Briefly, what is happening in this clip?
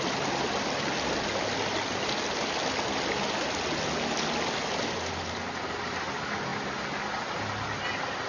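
A mountain waterfall, its water cascading over rock with a steady, full rush.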